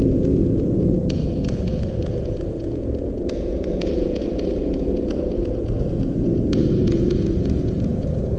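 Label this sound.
ambient drone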